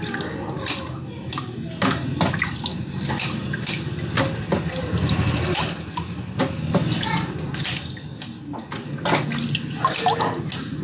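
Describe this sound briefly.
Scissors snipping the heads and feelers off raw shrimp over a plastic basin of water: sharp, irregular snips, with water splashing and dripping.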